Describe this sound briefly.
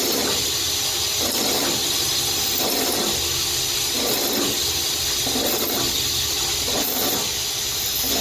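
Grizzly G0602 CNC lathe parting off a turned pulley.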